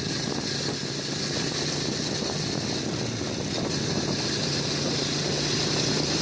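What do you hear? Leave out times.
Small underbone motorcycle (kapchai) engine running at a steady road speed, heard from on board with wind rushing over the microphone.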